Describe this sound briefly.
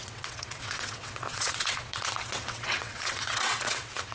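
Plastic bubble mailer crinkling and crackling in irregular bursts as hands pull and tear open its sticky sealed flap.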